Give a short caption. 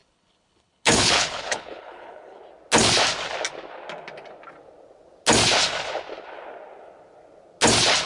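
AR-15 carbine in M4 configuration fired in slow, steady single shots.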